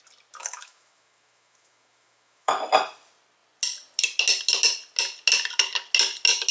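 Spoon stirring candy cane syrup and espresso together in a clear glass mug. After a short clatter about two and a half seconds in, the spoon clinks against the glass about three times a second, each strike ringing.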